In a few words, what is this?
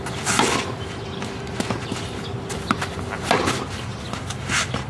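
tennis racket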